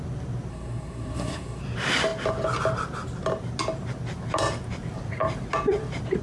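A screwdriver working the loose handle screw of a nonstick frying pan: scraping and rubbing, then a run of small clicks, one sharper than the rest about four seconds in.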